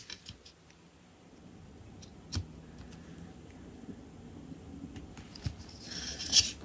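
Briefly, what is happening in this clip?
Hand tools and materials handled on a workbench during leatherwork.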